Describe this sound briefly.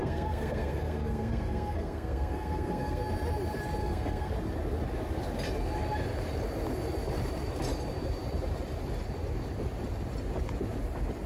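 Vintage passenger train carriage running along the track, heard from an open window: a steady rumble of wheels on rail. A few sharp clicks come over rail joints.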